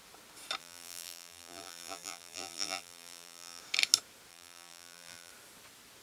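ASMR hand sounds close to the microphone: fingers and nails making short, sharp clicks and crackles in small clusters, the loudest cluster about four seconds in.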